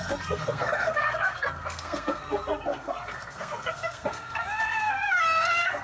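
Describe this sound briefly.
Chickens clucking and calling, with a rooster crowing.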